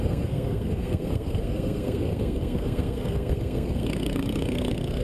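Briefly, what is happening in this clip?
Dirt bike engine running while riding along a gravel track, its pitch rising and falling with the throttle, over a constant low rumble.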